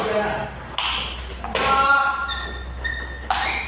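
Table tennis ball being struck with paddles and bouncing on the table during a rally, sharp pings and taps ringing in a large hall, with men's voices over them.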